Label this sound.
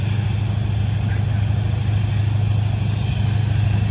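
freight train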